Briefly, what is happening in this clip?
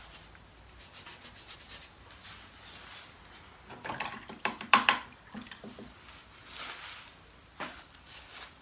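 Paintbrush scrubbing back and forth across paper, blending wet paint, in faint stretches of strokes.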